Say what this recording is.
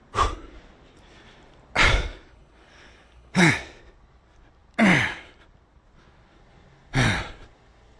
Sound effects > Human sounds and actions
Me just breathing, coughing into a mic.